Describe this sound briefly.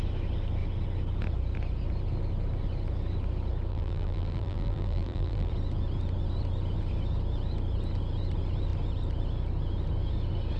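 Boat engine running with a steady low hum, under the whirr of a baitcasting reel being cranked to reel in a webfoot octopus.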